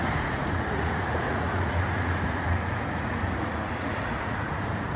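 Steady distant city traffic noise: a low hum under an even hiss, without any single distinct event.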